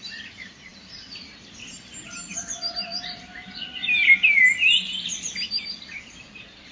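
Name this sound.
bird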